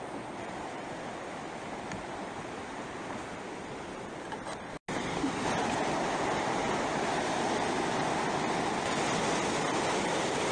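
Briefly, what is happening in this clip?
Fast creek water rushing over rocky rapids, a steady rushing noise.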